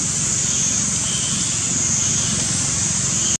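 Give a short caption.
Steady outdoor background noise: a low rumble under a constant high hiss, with no distinct events.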